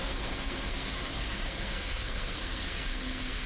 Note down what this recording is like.
Petrochemical Factory Sound, Traffic sound